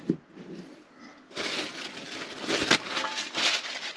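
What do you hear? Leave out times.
Hands working under a car's engine: scattered small clicks and knocks of parts being unscrewed and handled around the oil filter.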